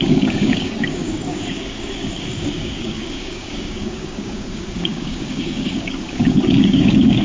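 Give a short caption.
Scuba diver's regulator breathing underwater.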